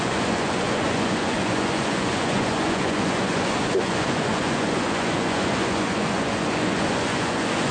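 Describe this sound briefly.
Whitewater rapids rushing, a loud steady wash of moving water that does not let up.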